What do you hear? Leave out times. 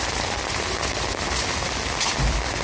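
Steady rain falling on wet ground and foliage: a constant hiss made up of many small drop patters.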